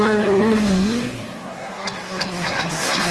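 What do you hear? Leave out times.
Rally cars on a tarmac stage passing one after another, engines revving high and dropping again and again through gear changes as they brake into and accelerate out of tight bends.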